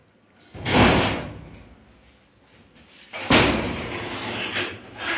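A large sheet of paper being lifted and shaken: a sudden loud flap about half a second in, then another near the middle that runs on as a crackling rustle.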